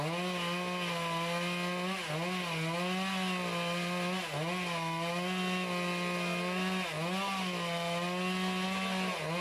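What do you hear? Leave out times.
Chainsaw cutting into the base of a tree trunk, running at high revs, its pitch dipping sharply and recovering again and again as the chain bogs down in the wood.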